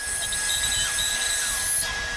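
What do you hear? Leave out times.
Bandsaw running faintly, a steady whine over a light hiss.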